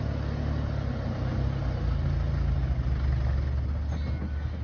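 Diesel engine of a Toyota Dyna dump truck running steadily as it climbs a dirt hill road, a low steady drone.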